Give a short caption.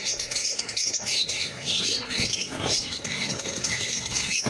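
Caged peach-faced lovebirds chattering: continuous rapid, high-pitched chirps and squeaks from several birds at once.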